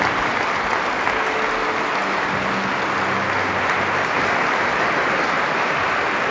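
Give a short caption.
Concert-hall audience applauding steadily at the close of a live performance of a work for tenor and string orchestra.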